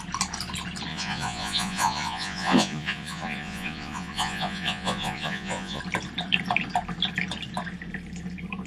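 Water poured in a thin stream from a plastic bottle into the plastic upper tank of a gravity water purifier, faintly splashing and trickling. One louder knock about two and a half seconds in.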